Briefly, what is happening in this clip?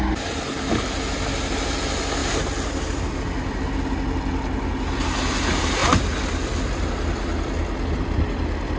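Heavy diesel truck engines running steadily: the truck-mounted crane and the concrete mixer truck at work. A few short hisses break in over the drone.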